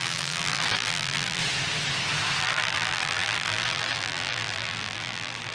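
Jet airliner's engines at takeoff power during the takeoff roll: a loud, steady roar with a hissing top that slowly fades as the aircraft moves away, then cuts off suddenly near the end.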